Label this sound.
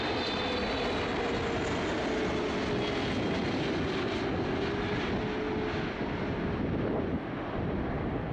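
jet airliner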